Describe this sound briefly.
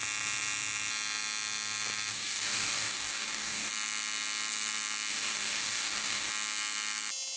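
TIG welding arc buzzing steadily as it welds a cast aluminium intake piece.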